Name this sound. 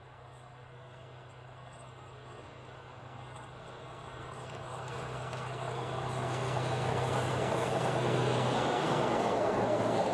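diesel train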